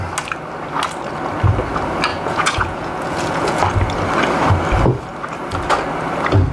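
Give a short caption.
Close-up chewing and crunching of crispy-skinned air-fried chicken eaten by hand: irregular crackles and clicks with soft mouth sounds.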